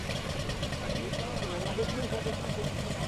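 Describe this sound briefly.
Portable motor fire pump engine running steadily, with voices calling in the background.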